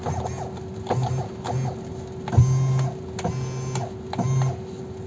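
Small electric motor in a Tesla Model Y's power-adjustable steering column whirring in a string of short stop-start runs as the wheel is moved, with a small knock at the start of the longest run about two seconds in.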